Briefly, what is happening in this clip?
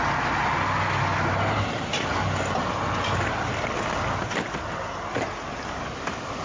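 KamAZ truck's engine running as it pushes through deep snow.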